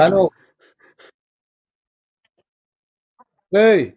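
A person's voice: a short, drawn-out exclamation with a rising and falling pitch at the start, silence for over two seconds, then another short vocal exclamation near the end.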